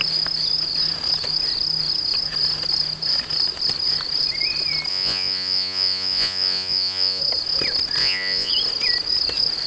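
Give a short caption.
An insect trilling steadily on one high, fast-pulsing note, with the scattered scraping clicks of a knife blade shaving a small wooden stick.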